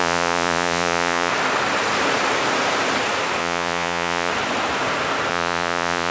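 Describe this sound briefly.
Ocean surf washing up on a sandy beach: a steady rushing hiss of small waves running over the sand.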